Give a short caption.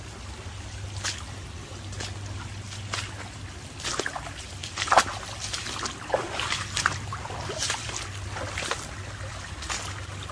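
Shallow creek water trickling, with irregular sharp clicks and small splashes.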